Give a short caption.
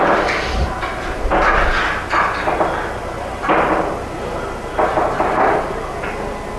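Scattered knocks and clacks of pool balls at a low level, including the clatter of balls being gathered and racked in a triangle.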